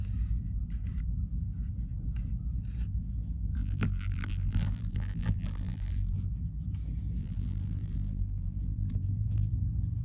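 Fingers rubbing and brushing over an oiled-leather sandal strap and its cork footbed, making scattered light scrapes, scratches and soft taps, over a steady low hum.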